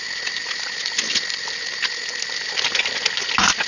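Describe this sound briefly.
Plum jam at a rolling boil in a wide stainless-steel preserving pan: many small pops and spits over a steady hiss and a thin high whine.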